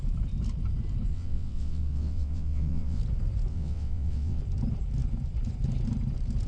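Car tyres rolling slowly over cobblestone paving, heard from inside the cabin: a continuous, uneven low rumble with small knocks and rattles.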